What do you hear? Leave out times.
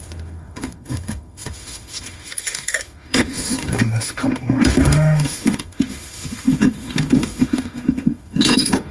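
Irregular metallic clinks, knocks and clatter of a gas valve, black iron gas pipe and a pipe wrench being handled and set down on a plywood floor.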